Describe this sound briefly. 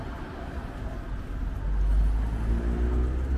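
Urban street traffic.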